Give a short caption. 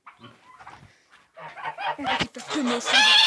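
Domestic pigs grunting.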